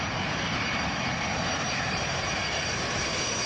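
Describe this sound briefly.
Jet airliners on landing approach passing low overhead.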